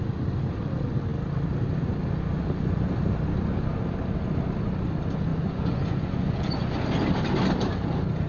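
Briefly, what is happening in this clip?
Motorcycle engine running steadily at low road speed on a rough dirt road, heard from on board the moving bike.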